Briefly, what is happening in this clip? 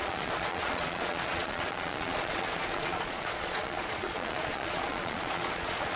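Steady rain falling.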